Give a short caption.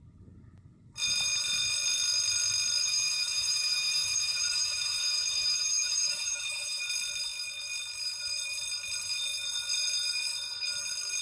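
Old-style electric warning bell of a Belgian level crossing ringing as the crossing closes.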